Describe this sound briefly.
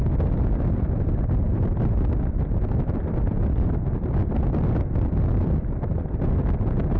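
Steady wind rumble on the microphone over a Honda NC700 motorcycle riding a rocky dirt track, with the bike's engine and tyres on loose stones mixed in.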